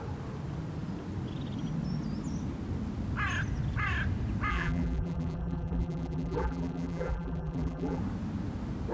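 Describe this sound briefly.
Crows cawing.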